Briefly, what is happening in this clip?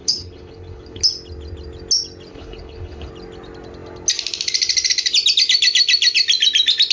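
Fischer's lovebird giving the long, rapid, high-pitched chattering trill known as 'ngekek panjang', the drawn-out chatter prized in lovebird singing.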